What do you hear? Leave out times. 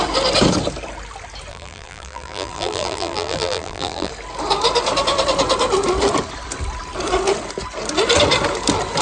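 RC 6x6 crawler truck's electric motor and gears whining in repeated bursts of throttle, the pitch wavering up and down with load.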